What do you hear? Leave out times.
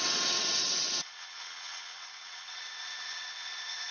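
Abrasive blast cabinet nozzle hissing steadily as a rusty water-pump pulley is blasted clean, over a steady hum.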